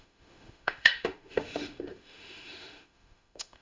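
Wooden boards handled on a workbench: a few sharp knocks about a second in, then a soft rubbing scrape, and a single click near the end.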